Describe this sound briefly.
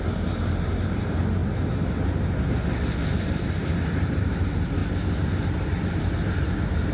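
Japan Coast Guard waterjet patrol vessel's diesel engines running steadily under heavy load as it pulls away from the quay, a deep drone mixed with the rushing of the waterjet discharge churning the water at the stern.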